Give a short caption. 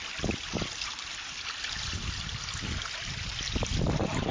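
Muddy floodwater flowing fast through a drainage ditch, with an engine idling steadily underneath.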